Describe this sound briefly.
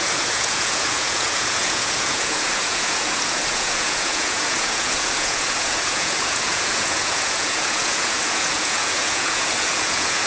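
A shallow creek running steadily over bare rock.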